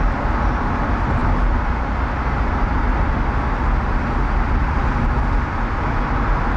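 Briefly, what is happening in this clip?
Steady rumble of a car driving at road speed, tyre and engine noise heard from inside the car.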